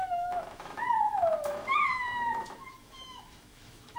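Four high-pitched, wavering cries. The first is fairly level, the second and third are longer and slide down in pitch, and the last one, about three seconds in, is short.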